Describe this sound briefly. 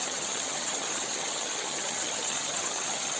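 Shallow rocky mountain stream running over stones in small cascades: a steady, even rush of splashing water.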